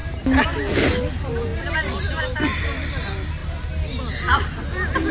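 Distant voices of soccer players calling out across an open field, over a steady low rumble, with a soft hiss that swells and fades about once a second.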